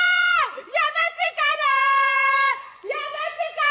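A high voice shouting in long, drawn-out cries, each held at a steady pitch for about a second, with shorter broken cries between them. This is shouting over a goal.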